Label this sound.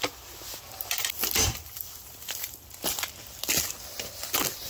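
ratchet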